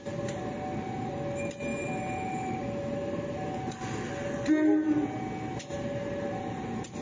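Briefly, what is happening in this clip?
Level-crossing warning alarm sounding in two alternating tones while a KAI CC 201 diesel-electric locomotive runs light past at walking pace.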